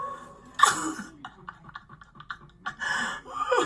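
Two short, harsh, cough-like vocal outbursts, one about a second in and a longer one near the end, with a scatter of small clicks and knocks between them.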